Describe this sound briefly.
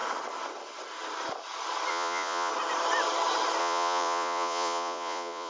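Kubota DC-105X tracked rice combine harvester running as it cuts and threshes rice: a steady mechanical whine over a rushing noise.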